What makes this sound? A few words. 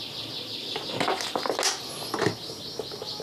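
rooster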